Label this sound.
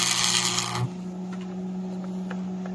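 welding arc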